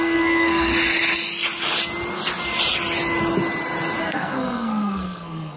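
1988 Numatic Henry HVR200 vacuum cleaner running loudly with a steady high whine, which the owner puts down to squealy motor bearings; briefly louder about a second in. About four seconds in it is switched off and the motor winds down, its whine falling in pitch.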